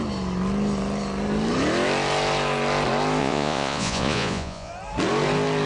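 Formula Offroad buggy's engine revving hard as it climbs a loose sand slope with its wheels spinning, the pitch rising and falling with the throttle. The revs drop off briefly about three and a half to four and a half seconds in, then climb again.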